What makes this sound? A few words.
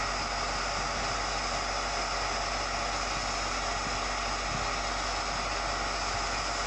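diesel locomotive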